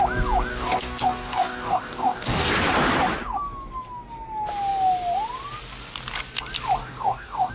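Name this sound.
siren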